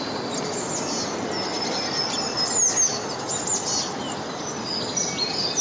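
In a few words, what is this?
songbird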